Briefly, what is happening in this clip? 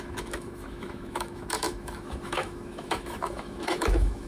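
Scattered light clicks and taps of hard plastic as the Hoover Junior U1012 vacuum cleaner's hood, its bumper just fitted, is handled.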